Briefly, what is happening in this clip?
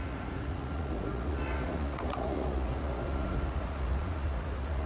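Backyard ambience.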